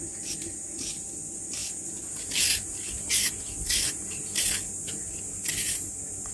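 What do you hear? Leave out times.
Insects chirring steadily.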